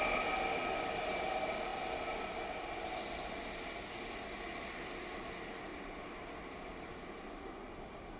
Yongchun Station, Xinyi District - Into the MRT stations
Taipei City, Taiwan